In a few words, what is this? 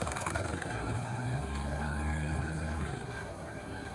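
vehicle engine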